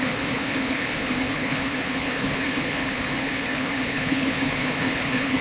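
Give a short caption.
Small steam tank locomotive standing with steam up, hissing steadily and evenly, with a low steady hum beneath.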